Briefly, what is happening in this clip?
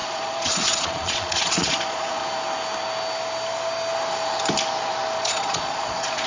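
Hart vacuum running with a steady motor whine while its nozzle sucks up plastic caps, coins and confetti from carpet. The debris clatters and crunches up the tube in many sharp clicks and rattles, with thicker bursts of them now and then.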